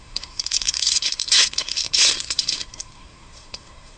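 Foil wrapper of a baseball card pack crinkling and tearing as it is ripped open by hand: a run of sharp crackles, loudest a little over two seconds in.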